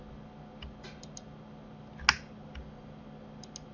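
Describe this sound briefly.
Scattered clicks of a computer mouse and keyboard keys.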